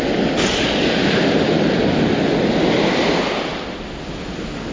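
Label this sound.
surf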